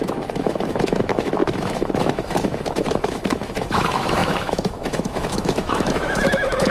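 A herd of Namib desert horses, feral horses, trotting and galloping over stony ground: a dense, irregular patter of many hoofbeats. In the second half, horses whinny several times.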